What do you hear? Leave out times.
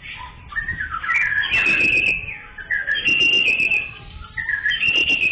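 Caged songbird singing a long, varied run of chirps and whistles.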